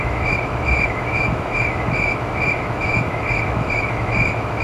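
A cricket chirping steadily, short even chirps about two a second.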